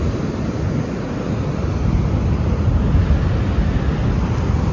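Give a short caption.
Flooded river running in a steady, rushing torrent of muddy water over rocks, with wind buffeting the microphone.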